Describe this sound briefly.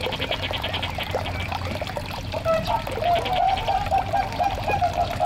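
Water steadily trickling and pouring in an aviary pond.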